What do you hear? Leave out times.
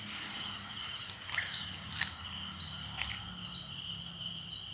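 Forest insect chorus.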